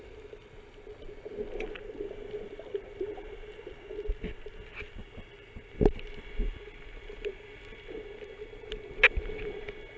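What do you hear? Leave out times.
Muffled underwater sound picked up by a submerged camera: water moving and gurgling, a steady hum whose loudness swells and falls, and scattered clicks.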